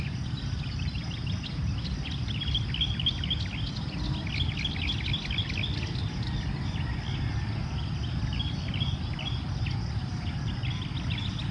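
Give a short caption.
Outdoor field ambience: a steady low rumble of wind on the microphone.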